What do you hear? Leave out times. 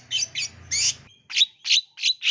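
Long-tailed shrike (cendet) singing.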